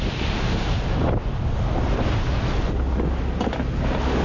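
Strong wind blowing across the microphone over the rush and splash of waves and spray along a sailboat's hull as it sails upwind in rough seas, about 25 knots of wind.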